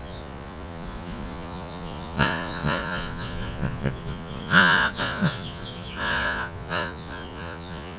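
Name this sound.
laughter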